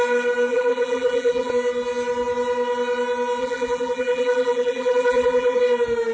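Outdoor tornado warning siren sounding a steady tone, then starting to wind down, its pitch sliding slowly lower about six seconds in.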